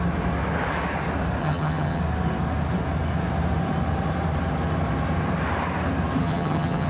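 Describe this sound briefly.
Union Pacific diesel locomotives running with a steady low rumble, heard from a car driving alongside, mixed with the car's road noise.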